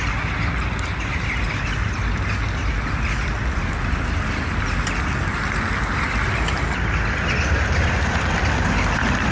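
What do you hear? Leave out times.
A large flock of birds calling continuously, many calls overlapping into a dense chorus, over a steady low rumble.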